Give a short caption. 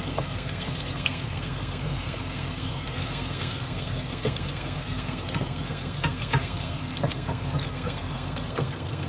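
Hamburger steak patties sizzling in oil in a nonstick frying pan, with a few sharp taps and knocks as a spatula turns them against the pan.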